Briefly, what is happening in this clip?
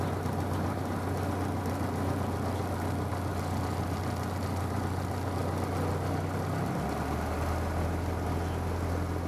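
A light aircraft's piston engine and propeller running at low power as it taxis on the runway.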